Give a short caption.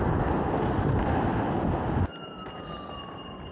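Inline skate wheels rolling on pavement with wind on the microphone.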